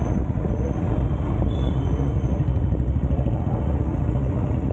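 Steady low rumble of a motorcycle on the move, with wind buffeting the microphone.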